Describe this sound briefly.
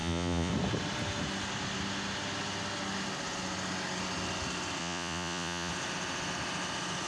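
Diesel engine of a truck-mounted hydraulic crane running steadily while it lifts test weights, with a few short knocks scattered through.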